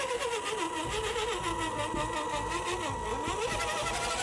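Electric motor and drivetrain of a Reely Freemen 1:10 RC crawler whining as it drives through a muddy puddle and out onto mud, the pitch rising and falling with the throttle.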